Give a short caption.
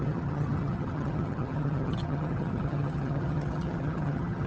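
Steady low rumble of a car heard from inside its cabin, with a few faint clicks and rustles now and then.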